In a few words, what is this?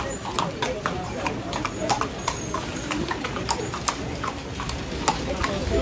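horse hooves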